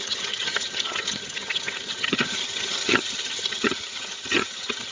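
Sliced onions sizzling in hot oil with whole cumin, bay leaf and garam masala spices in a clay pot. The onions are being stirred, with several short scrapes against the pot over the steady frying hiss.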